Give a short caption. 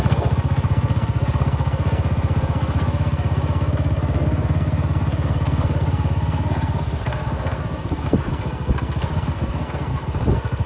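Honda motorcycle engine running steadily while the bike is ridden.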